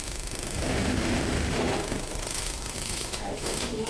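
Battery-operated moving butterfly cat toy rattling and whirring as a cat bats at it with its paw, with a sharp click about halfway through and a few short pitched sounds near the end.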